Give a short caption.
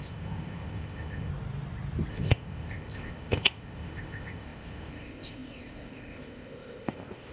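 Kitchen knife cutting broccoli on a wooden cutting board.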